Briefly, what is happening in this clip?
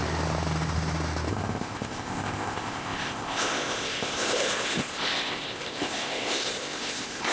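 Rushing noise of wind and snow on a ski slope.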